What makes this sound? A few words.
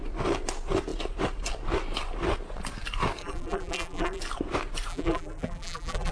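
ice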